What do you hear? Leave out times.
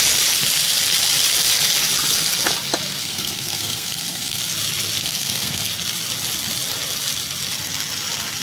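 Two Italian sausages sizzling steadily in hot oil in a skillet, with a few faint pops.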